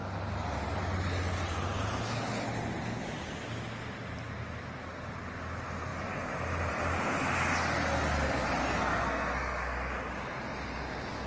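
Fire rescue truck driving past on a soaked road, its engine running and its tyres hissing through the water. The sound swells to its loudest as the truck passes, about seven seconds in, then fades as it pulls away, over steady traffic noise.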